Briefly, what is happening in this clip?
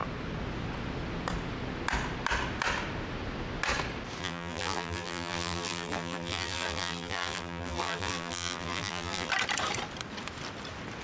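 Hatchet splitting firewood into kindling on a wooden chopping block: repeated sharp chops and knocks at an uneven pace, with wood cracking apart.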